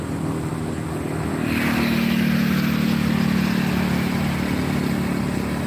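An engine running steadily with a low hum. About one and a half seconds in it grows louder and a strong rushing noise joins it, peaking a second later and slowly fading.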